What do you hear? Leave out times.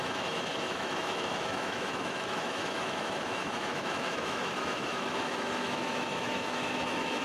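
A 1992 Johnson 60 hp three-cylinder two-stroke outboard, fitted with swapped-in carburetors, running at a steady high speed with the boat planing, over a constant rush of water off the hull. The engine note holds steady.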